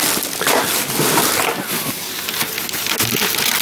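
Wrapping paper and a plastic gift bag rustling and crinkling as presents are handled in a cardboard box, getting busier near the end as the paper starts to tear.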